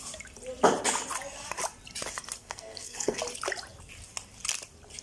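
Water splashing and dripping as raw duck carcasses are rinsed and handled in a tub of water, loudest right at the start, followed by scattered short wet slaps and clicks of handling and knife work on the carcass.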